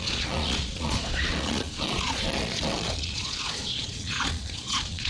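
A person chewing crispy fried rice crackers (bay kdaing), with irregular crackly crunches, thickest near the end.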